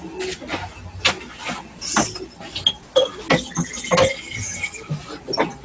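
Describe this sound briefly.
Scattered knocks, clicks and light clatter of objects being handled and set down while the paint water is being changed.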